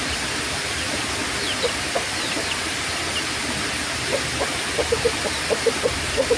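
Chickens clucking in short low notes, sparse at first and coming in a quicker run from about four seconds in, over a steady hiss, with a few faint high chirps.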